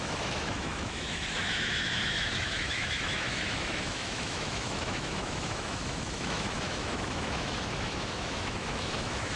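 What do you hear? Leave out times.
Rental kart's Honda GX390 single-cylinder engine running flat out under heavy wind buffeting on the onboard microphone.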